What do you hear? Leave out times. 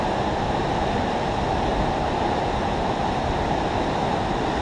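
Steady, unbroken rush of river water pouring through a spillway.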